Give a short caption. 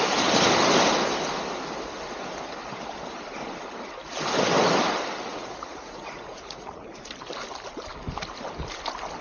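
Small waves breaking and washing up a sandy shore.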